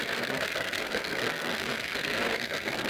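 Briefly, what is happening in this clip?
Nico Europe eco ground fountain firework spraying sparks.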